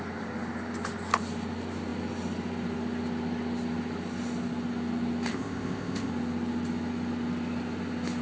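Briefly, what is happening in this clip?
Steady idling hum of a standing NJ Transit commuter train of Comet coaches powered by a GP40PH-2B diesel locomotive.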